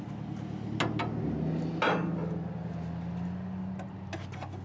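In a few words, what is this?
hammer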